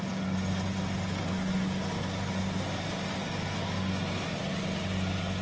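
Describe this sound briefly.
Kubota DC-70 Pro combine harvester running steadily while it cuts and threshes rice: a loud, constant low diesel drone with mechanical rattle over it.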